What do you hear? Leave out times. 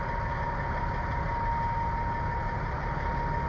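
Semi truck's diesel engine idling steadily with a low rumble, and a steady high-pitched whine running through it.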